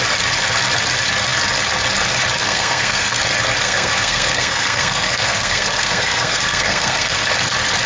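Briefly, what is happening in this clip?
Bathtub faucet running steadily, a continuous even rush of water pouring into the tub.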